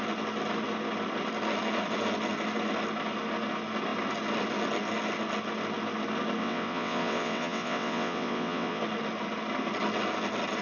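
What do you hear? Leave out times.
Quorn tool and cutter grinder running steadily while its grinding wheel sharpens the flutes of a high-speed steel end mill.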